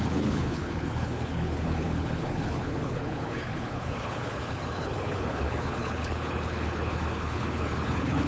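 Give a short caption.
Steady low background rumble, like road traffic, with irregular swells where paper bags are rustled and handled.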